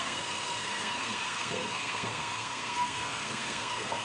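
Sawmill band saw running steadily: an even, hissing whir with a faint steady whine.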